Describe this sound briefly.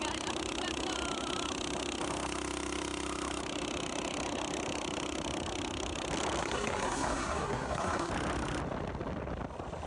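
Motorcycle engine running steadily while it is ridden with passengers on board, with wind buffeting the microphone.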